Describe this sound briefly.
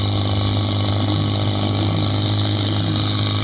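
Portable fire pump's petrol engine running.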